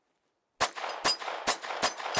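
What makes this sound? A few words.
pistol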